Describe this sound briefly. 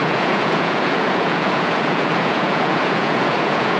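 Whitewater of river rapids rushing steadily, an even, unbroken hiss of churning water.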